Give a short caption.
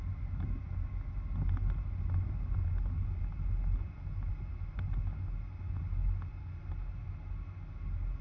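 Low rumble of tyres rolling over a rough, potholed dirt road, with wind buffeting, heard from a bumper-mounted camera on a very quiet vehicle.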